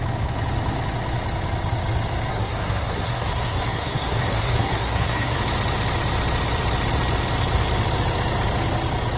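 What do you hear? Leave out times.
Scania R450's 13-litre straight-six diesel engine idling steadily.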